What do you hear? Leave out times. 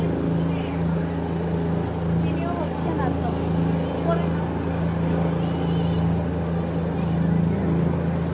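Helicopter hovering close by, a steady low drone of rotor and engine.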